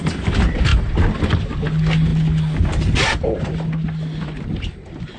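Water slapping and sloshing against a boat hull, with repeated knocks and bumps, a brief hissing splash about halfway through, and a low steady hum that comes and goes twice.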